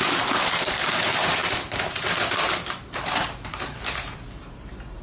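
Foil snack bag of Herr's cheese curls crinkling as it is opened and rummaged. The crackling is dense for about two seconds, turns to scattered crinkles, and dies away about three and a half seconds in.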